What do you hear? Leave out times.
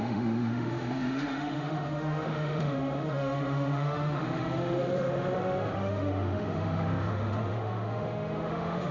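Several IMSA GT race cars driving through a corner one after another, their engines at high revs with the pitch rising and falling through downshifts and upshifts.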